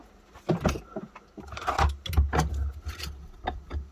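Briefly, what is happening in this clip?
Oxyacetylene torch flame hissing steadily while it heats a steel pistol mainspring held in a vise for bending.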